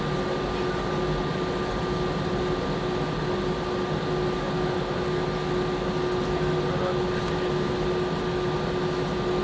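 Airbus A320 cabin noise during taxi: the engines at idle and the air-conditioning make a steady rushing hum, with two steady whining tones over it.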